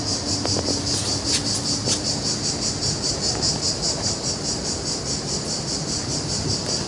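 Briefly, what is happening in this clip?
Steady, high-pitched insect chorus with a fast pulsing trill.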